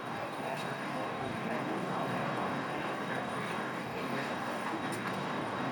Soundscapes > Urban
A massive crowd of people marching through Portland as part of the No Kings protests across the US in response to the abhorrent policies of the christofascist trump administration.
crowd, people, field-recording, urban, fuck-trump, cheer, city, outside, protest, ambience, loud, abolish-ice, demonstration, noise